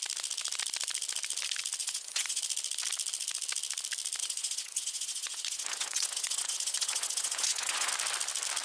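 Handling noise from a camera carried by a runner: a fast, even rattle and rustle that pulses with the running strides, over a steady high hiss.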